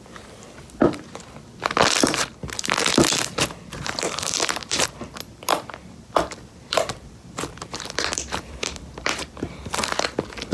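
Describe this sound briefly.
Glossy slime being pressed into and pulled off the strings of a tennis racket by hand, making irregular sticky crackles and pops.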